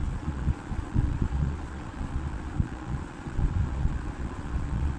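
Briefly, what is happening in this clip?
Low, uneven rumble of moving air buffeting the microphone, with a faint steady hum underneath.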